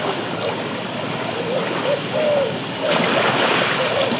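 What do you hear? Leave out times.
Small lake waves lapping and splashing against shoreline rocks, with irregular splashes over a steady high-pitched drone.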